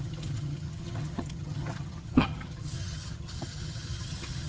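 Leaves, grass and twigs crackling and rustling in undergrowth around a wild elephant's feet, with scattered small clicks and one sharp snap about halfway through. A steady high hiss sets in about three seconds in.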